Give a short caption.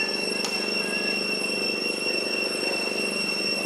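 Steady high-pitched whine, one unchanging tone with fainter overtones above it, over a continuous lower droning hum.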